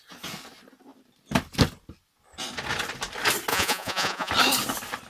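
Two quick thumps, then a long crinkly rustling as a white plastic bag is handled.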